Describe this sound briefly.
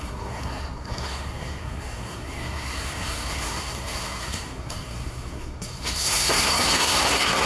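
Thousands of H5 plastic toppling dominoes falling in a long chain reaction.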